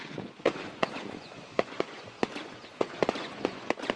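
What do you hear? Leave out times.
A fireworks display with aerial shells bursting in sharp bangs.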